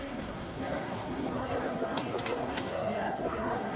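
Cutlery clinking against china, a quick run of about four light clinks a little past the middle, over a murmur of voices.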